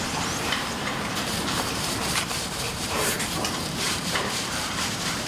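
Work-yard ambience: a steady noise bed with scattered knocks and clatter from bricks being handled, and faint distant voices.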